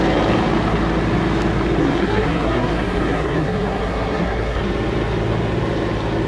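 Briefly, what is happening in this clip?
Helicopter's steady rotor and engine noise, slowly growing fainter.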